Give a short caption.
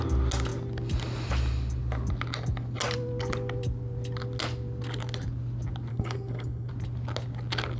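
Hard plastic puzzle pieces clicking and tapping against each other and the plastic tray as they are slid around and fitted. The sharp clicks come irregularly, a few louder knocks among many light taps, over a steady low hum.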